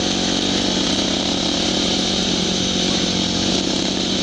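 Dirt bike engine running steadily at cruising speed along a sandy trail, heard close up from the rider, a constant engine drone with no change in pitch.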